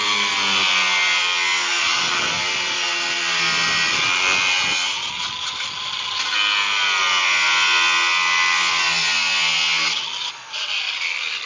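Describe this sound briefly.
DeWalt cordless angle grinder cutting through a plastic truck wiper cowl cover: a loud, steady motor whine that sags in pitch and recovers as the disc bites into the plastic.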